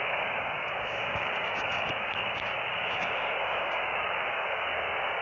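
Steady hiss of receiver static from a software-defined radio's SSB demodulator, played through a tablet speaker, with two short clicks close together about halfway through. No sliding Doppler tone from a Starlink beacon shows in the noise.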